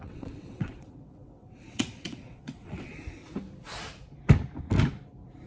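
Handling noise as a camera is picked up and set in place: scattered clicks, knocks and rustles, with two louder thumps close together near the end.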